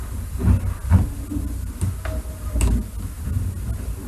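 Scattered faint clicks from a computer mouse as the document is scrolled, over a steady low room rumble.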